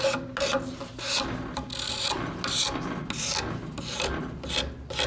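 Hand file scraping back and forth across the worn end of an old wooden axe handle, in quick repeated strokes of about two to three a second, smoothing the weathered wood.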